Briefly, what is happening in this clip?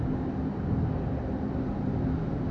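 Steady low hum and rumble of ice-arena machinery, with a few fixed low tones.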